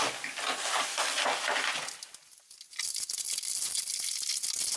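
Heavy plastic MRE outer pouch crinkling and rustling as it is opened and its contents are pulled out by hand, with a short pause just before halfway and denser crinkling after it.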